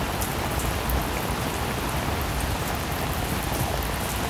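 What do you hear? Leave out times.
Steady rain falling on wet pavement, drops splashing into shallow standing water, with a few sharper single drop hits standing out.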